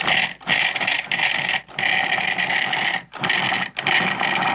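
Food processor motor running in a series of short pulses, about six, with brief breaks between them, its blade cutting chilled butter cubes and shortening into flour for pie dough.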